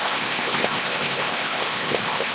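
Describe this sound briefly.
Small stream of water running steadily down a rock crevice, with a trickling, splashing sound.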